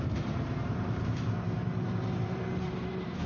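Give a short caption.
Cabin sound of a Scania CityWide LF 18 articulated CNG bus under way.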